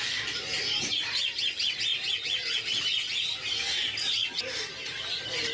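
Caged young cockatiels and lovebirds chirping and squawking, with a quick run of repeated high chirps, about six a second, through the middle.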